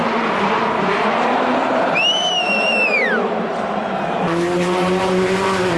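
Rally car engines running hard, with a high squeal about one and a half seconds in that holds for about a second and then falls away. Then a Subaru Impreza rally car's engine holds a steady high-revving note that dips near the end.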